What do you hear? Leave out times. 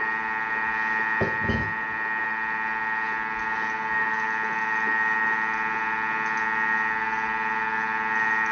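Thermomix food processor motor running at speed 4, mixing cake batter with a steady high whine. Several clinks and knocks from glass storage jars and their wooden lids being closed and set down.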